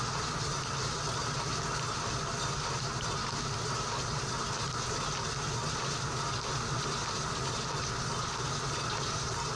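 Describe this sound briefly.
Frigidaire Gallery dishwasher in its wash cycle, heard from inside the tub: water jets from the spray arms spattering on the racks and walls over a steady low hum from the wash pump.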